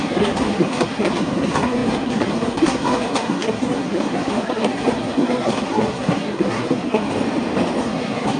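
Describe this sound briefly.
Container wagons of a departing freight train rolling past close by and gathering speed, their wheels clacking over rail joints with many sharp clicks over a steady rumble.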